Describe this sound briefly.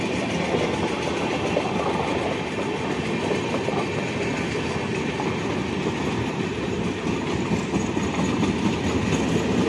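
Indian express train coaches running past on the track, a steady rumble of wheels on the rails.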